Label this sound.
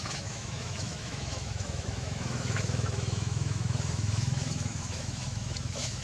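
engine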